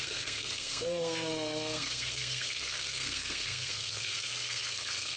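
Breaded chicken pieces frying in oil in a metal wok: a steady sizzle, with a few light scrapes and taps as a metal spatula moves the pieces.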